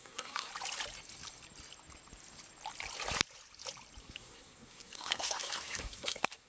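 Bare feet squelching and splashing through soft mangrove mud and shallow water, in a few separate stretches, with two sharp knocks, one about halfway in and one near the end.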